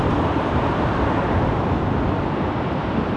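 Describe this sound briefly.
City traffic and road noise from driving through busy streets: a steady rush of tyres and engines that swells for a while.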